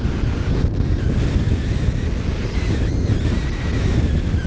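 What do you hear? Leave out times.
Wind rushing over the microphone of a camera riding on a Bixler 2 RC plane in flight, with the faint whine of its electric pusher motor and propeller underneath, drifting slowly in pitch.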